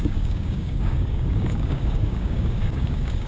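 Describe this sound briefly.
Wind buffeting the microphone over the rumble of a Norco Aurum downhill mountain bike's tyres running down a wet, muddy trail, with scattered clicks and rattles from the bike.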